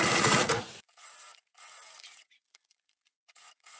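Sewing machine running at speed, top-stitching a seam in upholstery swatch fabric, for about the first second, then cutting off suddenly; after that, near silence.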